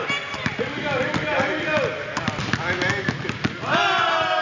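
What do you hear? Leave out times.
Several basketballs being dribbled on a hardwood gym floor, a constant patter of overlapping bounces, with voices calling out over them.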